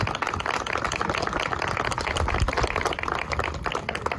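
Applause from a small group of people: many irregular hand claps overlapping.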